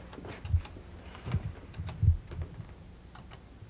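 Apple II keyboard being typed on as a password is keyed in: a run of irregular key clicks with a few dull low thumps among them.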